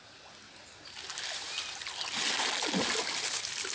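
River water splashing as a swimmer with a diving mask surfaces and thrashes at the surface. Quiet at first, then loud splashing from a little past two seconds in.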